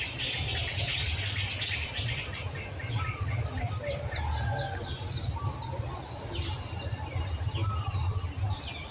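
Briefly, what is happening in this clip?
Birds chirping and calling, many short chirps throughout.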